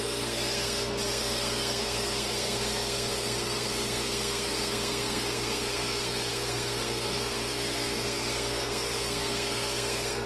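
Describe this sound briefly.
Lacquer spray gun hissing steadily as it sprays, cutting out for a moment a few times as the trigger is let go, over a steady machine hum.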